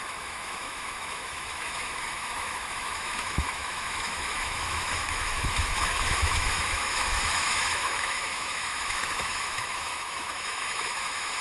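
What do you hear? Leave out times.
Rapids rushing and splashing around a sea kayak being paddled through fast, turbulent water, with occasional paddle splashes.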